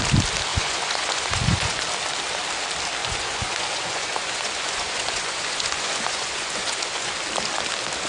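Light rain pattering on the snow and bare branches: a steady faint hiss with many scattered small ticks.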